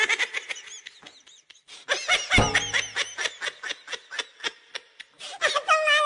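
Rapid laughter in short repeated bursts, with one dull thud about two seconds in.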